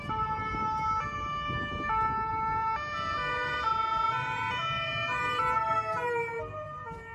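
Ambulance siren sounding in alternating high and low notes that change about once a second, over the hiss of passing traffic. It grows quieter near the end.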